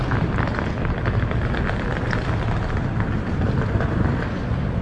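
Outdoor city street noise: a steady low rumble of traffic and wind, with scattered light clicks.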